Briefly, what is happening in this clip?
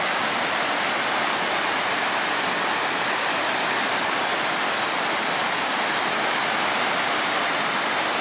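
Water from an overflowing dam rushing down a concrete spillway chute and churning into the plunge pool at its foot: a steady, unbroken rush of white water.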